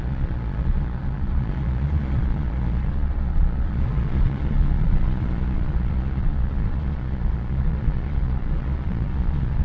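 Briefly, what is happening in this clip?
Jeep Wrangler driving with the windows down: wind rushing through the cabin over a low rumble of road and engine noise.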